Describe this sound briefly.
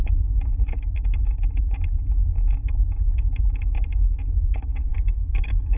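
Wind buffeting the microphone of a handlebar-mounted camera on a moving bicycle: a steady low rumble, broken by frequent small rattles and clicks from the bike over the road surface.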